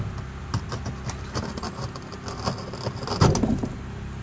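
Hydraulic power pack of a pipe-bursting rig running steadily, with a run of sharp cracks and clicks from about half a second to about three and a half seconds in, loudest just before they stop: the bursting head starting to break into the old 4-inch concrete sewer pipe.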